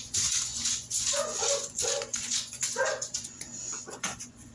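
A dog whimpering in several short, pitched whines, a cluster about a second in and another about two and a half seconds in. Small clicks and rustles of craft materials being handled sound around them.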